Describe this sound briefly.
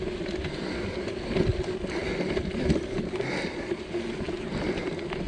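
Mountain bike ridden fast over a dirt forest trail: continuous tyre rumble and rattle of the bike, with a steady hum and sharp knocks now and then as it goes over bumps and roots.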